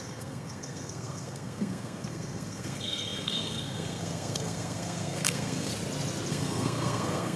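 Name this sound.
outdoor ambience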